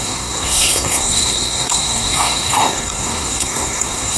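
Steady high-pitched insect trilling, with a few sharp wet smacks and soft chewing of a person eating coconut worms (palm weevil larvae) mixed in.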